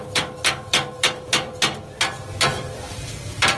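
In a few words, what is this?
metal chopping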